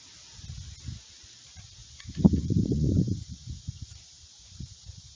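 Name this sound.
insects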